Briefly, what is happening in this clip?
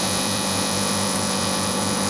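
TIG welding arc burning steadily.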